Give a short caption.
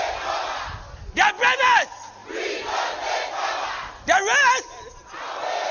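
A massed group of fire-service recruits chanting and yelling in unison.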